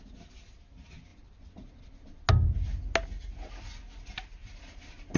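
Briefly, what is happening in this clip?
Kan-therm brass fitting on a white PEX pipe clicking and clinking against a chrome manifold outlet as it is pressed on by hand with a slight press fit and taken off again: a handful of sharp clicks and knocks.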